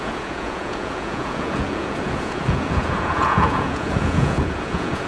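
Steady hiss-like background noise with a low rumble, and a few low bumps about halfway through.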